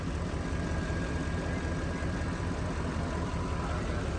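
Steady low mechanical rumble, with a faint thin whine over it that fades out a few seconds in.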